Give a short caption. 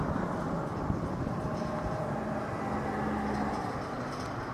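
JR West 103 series electric train rolling slowly, a steady rumble of wheels and running gear.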